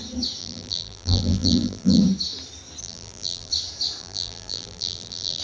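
A small bird chirping over and over in the background, about three to four short chirps a second. A few faint low voice-like murmurs come between about one and two and a half seconds in.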